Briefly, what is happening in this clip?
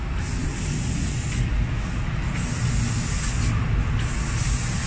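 Automatic paint spraying machine for wooden doors running.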